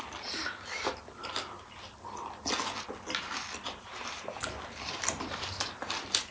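Pani puri being chewed close to the microphone: irregular crunches of the crisp hollow puri shells and wet chewing clicks, from two people eating at once.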